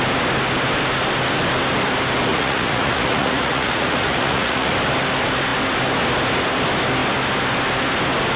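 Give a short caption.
Loud, steady rush of wind over the onboard camera's microphone of an electric RC trainer plane in flight, with the faint hum of its Turnigy G46 brushless motor and propeller underneath.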